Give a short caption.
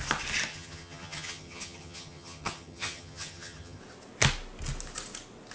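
Rigid plastic card holders and top loaders clicking and knocking against each other as a stack of cards is handled and sorted.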